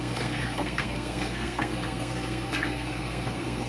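Fujidenzo DRI-801WG front-load tumble dryer running: a steady low motor-and-fan hum with the drum turning. A few light clicks or knocks come through about one, two and three seconds in.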